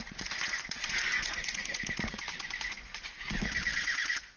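Airsoft guns firing rapid full-auto bursts: a fast stream of sharp clicks, with two longer bursts about a second in and again near the end.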